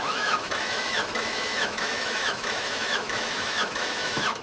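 1994 Ford F-150 engine being cranked over by its starter motor with the ignition disabled, for a compression test. The cranking runs steadily with a rhythmic rise and fall about every two-thirds of a second, about seven cycles, and stops shortly before the end.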